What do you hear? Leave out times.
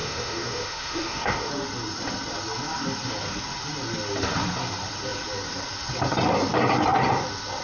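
Kitchen tap running steadily into a sink during hand dishwashing.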